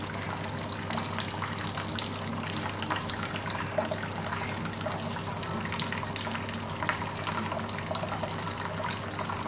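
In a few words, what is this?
pouring liquid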